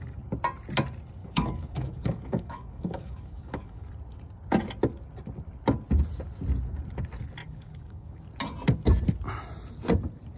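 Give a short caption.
A screwdriver and loose metal screws clicking and clattering against the sheet-metal refrigerator compartment while its mounting screws are taken out, with scattered sharp clicks and a few louder knocks.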